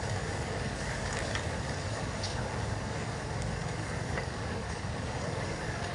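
Steady low rumbling background noise, with a few faint metallic clicks of a ladle and tongs in a large steel stockpot of simmering broth.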